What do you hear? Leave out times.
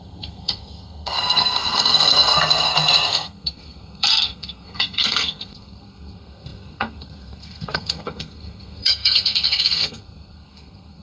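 Several short handling noises and clinks.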